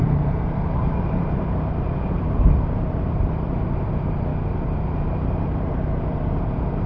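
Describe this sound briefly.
Aprilia RS 457 parallel-twin motorcycle engine running steadily on the move.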